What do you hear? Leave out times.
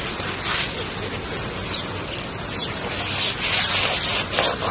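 Long knife sawing through soft burger buns on a wooden log chopping board.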